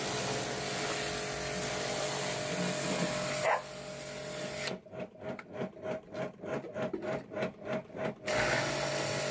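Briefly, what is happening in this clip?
Electric Kärcher K4 Full Control pressure washer running, its motor and pump humming steadily under the hiss of the water jet striking terracotta nest bowls.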